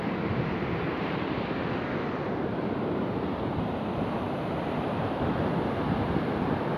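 Sea surf washing onto a beach, a steady rushing noise, with wind buffeting the microphone.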